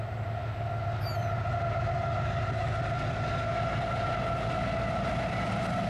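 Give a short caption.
CSX freight train's diesel locomotives approaching.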